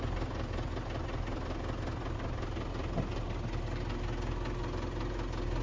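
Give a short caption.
An engine idling steadily, with a continuous low chugging and no change in speed.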